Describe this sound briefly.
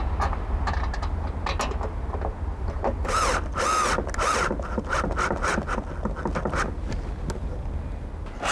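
Clicks and light rattles of small door hardware being handled and screwed on.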